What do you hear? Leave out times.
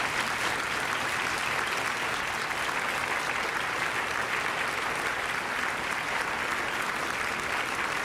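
A large audience applauding: many people clapping together in one long, steady ovation that does not let up.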